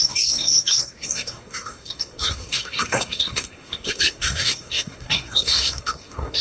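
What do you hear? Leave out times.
Small caged finches chirping: many short, high calls scattered throughout.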